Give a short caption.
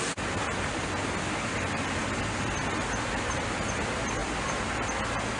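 Steady, even outdoor hiss of ambient background noise, like distant running water or wind.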